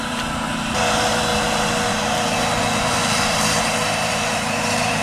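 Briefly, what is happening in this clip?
Claas self-propelled forage harvester chopping grass, with a John Deere tractor pulling a trailer alongside: a steady machine drone with a held high whine.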